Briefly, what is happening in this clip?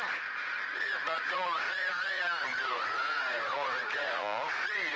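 A distant station's voice coming in over a CB radio's speaker, thin and band-limited under static and hum.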